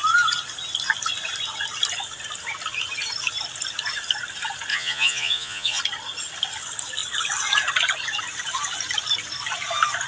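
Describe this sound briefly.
Outdoor ambience of birds chirping.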